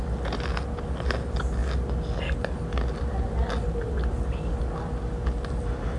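Close-up chewing of a mouthful of bread: irregular small mouth clicks and smacks over a steady low hum in the room.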